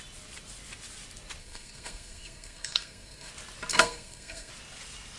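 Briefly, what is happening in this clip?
Small wet clicks and squelches of hands handling and lathering shampoo into wet hair.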